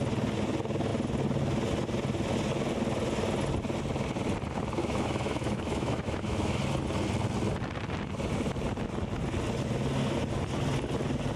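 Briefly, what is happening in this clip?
Helicopter hovering overhead with a pole slung on a long line, its rotor and engine running loud and steady with a fast rotor chop.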